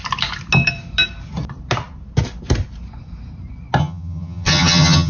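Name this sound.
knife chopping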